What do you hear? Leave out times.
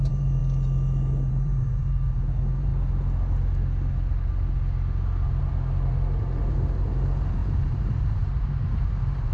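Big diesel truck engine running steadily, a deep constant drone with no change in speed.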